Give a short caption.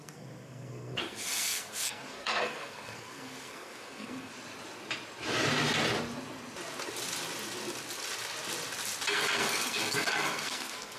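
Kitchen handling sounds.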